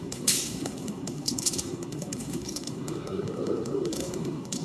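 A shaker jar of lemon pepper seasoning is shaken over fish fillets on a foil-lined pan. There is a sharp knock about half a second in, then a few light rattles from the seasoning in the jar, over a steady low hum.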